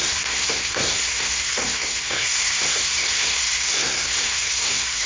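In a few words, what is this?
frying pork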